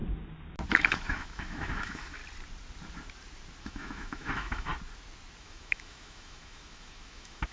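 Muffled underwater sound for about a second, then water splashing in two bursts as a hooked fish is reeled in beside a small aluminium boat. Two short sharp clicks follow later.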